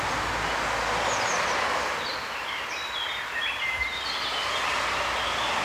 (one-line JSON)
{"title": "Litvínov, Česká republika - out of koldům", "date": "2013-05-26 14:25:00", "description": "more infos in czech:", "latitude": "50.61", "longitude": "13.64", "altitude": "383", "timezone": "Europe/Prague"}